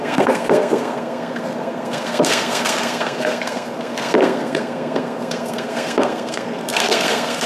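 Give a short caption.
Irregular knocks, taps and light clatter as a wall clock is handled and moved against its cardboard box, over a steady low hum.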